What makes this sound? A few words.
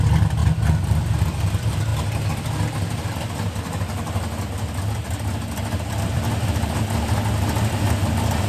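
car engine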